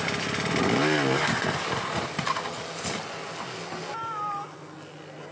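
Enduro dirt bike engine revving hard in uneven bursts while the bike is forced up a steep rock face, with knocks of the bike on rock; the engine drops off sharply near the end.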